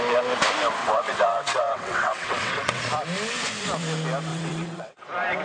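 A hillclimb race car's engine revving hard up and down through the gears, with several sharp exhaust backfire cracks on and off the throttle. Near the end the engine holds a steady note for about a second before the sound cuts briefly.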